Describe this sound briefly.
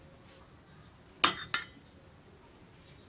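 A metal spoon clinks against a dish as potato sabzi is spooned into a lunch box compartment: a couple of light taps early.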